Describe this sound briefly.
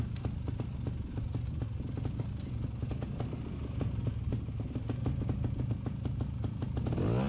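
Trials motorcycle engine running, with short throttle blips that rise and fall in pitch.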